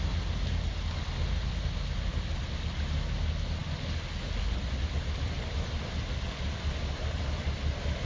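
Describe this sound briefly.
Engine of an off-road 4x4 running as it drives through a flooded stream ford, under a steady rushing noise.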